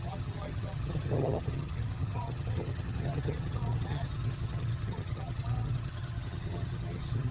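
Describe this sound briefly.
Polaris Sportsman 850 XP ATV's parallel-twin engine idling steadily.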